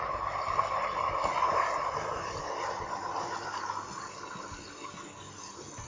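Marinated chicken tipped into hot oil in a wok, sizzling, strongest in the first few seconds and then easing as the pan fills. A few light knocks near the end.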